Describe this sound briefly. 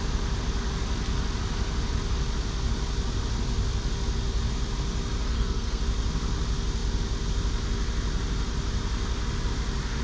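Highway traffic: a steady low rumble.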